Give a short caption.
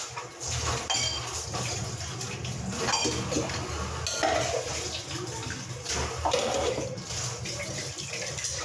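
Tap water running into a kitchen sink while steel pots and utensils are scrubbed and rinsed, with frequent clinks and clatter of metal dishes knocking together.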